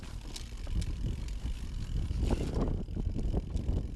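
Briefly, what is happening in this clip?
Mountain bike riding down a stony trail: a steady low rumble from the tyres rolling over rocks, with frequent clicks and knocks as the bike rattles over the stones.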